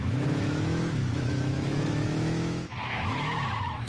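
Motorcycle engines revving up and down, then a short tyre skid about three seconds in as the bikes brake to a stop.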